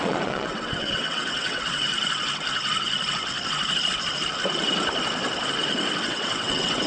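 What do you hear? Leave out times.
Spinning fishing reel being cranked.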